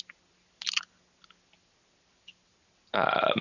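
A few faint, short clicks in the first half, then a man's hesitant "um" near the end.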